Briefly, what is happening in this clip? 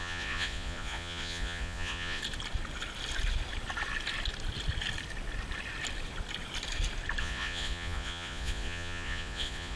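Kayak paddle blades dipping and pulling through calm water in a steady run of strokes, with splashes and drips from each blade.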